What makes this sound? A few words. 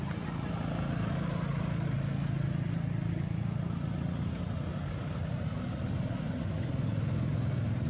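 vehicle engine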